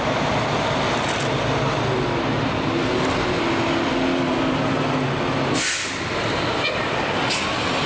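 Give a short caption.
Fire engines and fire department trucks driving slowly past in a line, a steady run of engine and tyre noise.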